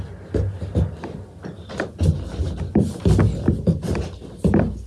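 Rubber balloon being tapped up by hand and caught, giving a series of irregular dull thumps and rustles, with two louder thumps about three seconds in and near the end.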